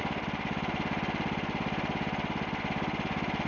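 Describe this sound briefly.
Irregular metal clanks and knocks as parts of a portable bandsaw sawmill's blade housing are handled.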